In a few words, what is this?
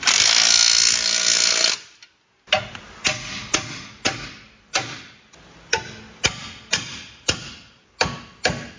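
air tool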